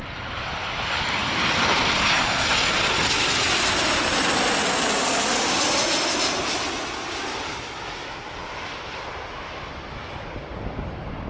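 Boeing 737-800 on final approach passing low overhead, the rushing whine of its CFM56 jet engines swelling to its loudest in the first half and sweeping in pitch as it passes, then fading as it moves away toward the runway.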